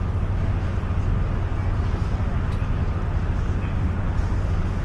Mülheim, Cologne, Germany - pedestrian bridge, evening ambience, parakeets
Köln, Mülheim, pedestrian bridge at the harbour, parakeets (Psittacula krameri) in the trees, quite common in Cologne. Pedestrians, bikers, a ship passing by
(Sony PCM D50, Primo EM172)
30 August 2016, 20:05